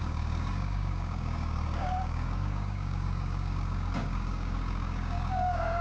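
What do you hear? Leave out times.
Toyota Land Cruiser pickup's engine running under load in low range while towing a bulldozer track by chain.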